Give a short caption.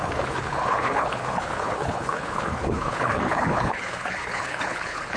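Spinning fishing reel being cranked, with clicks and knocks from the reel and rod handling, over wind on the microphone and a low steady hum from a boat engine.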